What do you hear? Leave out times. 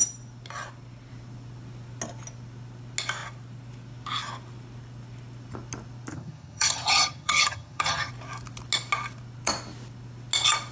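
A spoon clinking against glass jars and scraping a nonstick frying pan as warm berries are spooned out.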